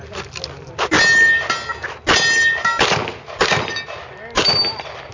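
Handgun fired about six times, roughly a second apart. Several shots are followed by a ringing clang from hit steel targets.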